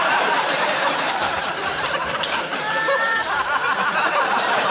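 Studio audience laughing at a punchline, many voices at once with scattered individual laughs, swelling again near the end.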